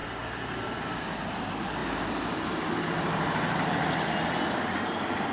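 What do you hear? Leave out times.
A car driving past close by.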